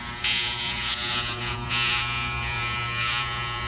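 Skeleton hair clipper's electromagnetic motor running with a steady electric buzz while the loosened blade is shifted into alignment over the guide blade.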